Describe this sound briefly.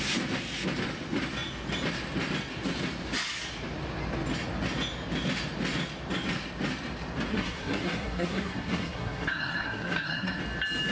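Three BNSF GE diesel-electric locomotives moving slowly past, diesel engines rumbling and wheels clicking over the rails.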